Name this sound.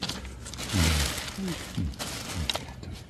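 plastic bag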